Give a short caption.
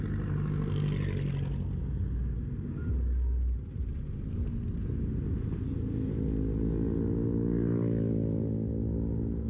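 Wind rushing over the handlebar camera's microphone as a bicycle coasts fast downhill, mixed with road traffic.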